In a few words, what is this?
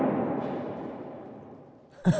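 bottle explosion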